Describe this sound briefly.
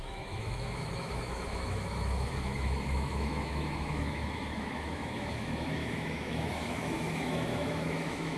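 JR Hokkaido express train rolling slowly past the platform.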